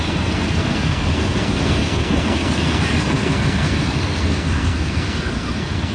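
Freight train of covered hoppers and tank cars rolling past close by: a steady low rumble with the dense clatter of steel wheels over the rails.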